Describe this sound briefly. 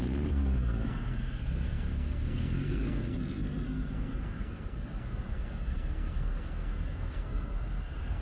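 Road traffic.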